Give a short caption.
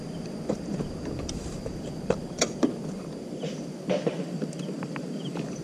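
Footsteps on gravel and scattered clicks and knocks of a rider handling and climbing onto a parked motorcycle whose engine is off.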